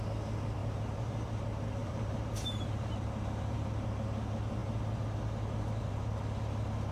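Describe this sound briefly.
Heavy diesel engines running steadily with a low drone, from the idling truck and a container handler lowering a shipping container onto its chassis.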